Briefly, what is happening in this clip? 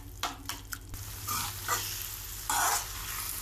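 A spoon stirring a thick green chilli pickle paste in a pan on low heat: irregular clacks and scrapes against the pan, about ten in all, over a faint sizzle of oil.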